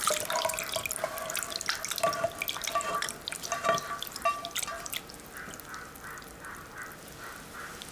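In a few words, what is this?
pouring liquid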